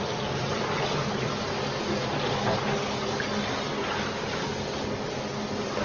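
Kitchen tap running into a dark pan in a stainless steel sink as the pan is rinsed by hand, a steady rush of water.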